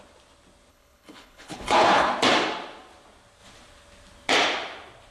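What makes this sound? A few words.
softball catch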